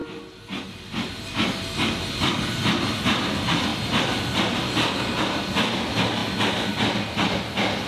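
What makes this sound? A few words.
steam locomotive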